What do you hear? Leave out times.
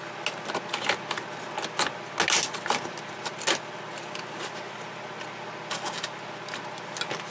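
Plastic 12-volt and USB sockets being handled and seated in their plastic faceplate: scattered small clicks and taps.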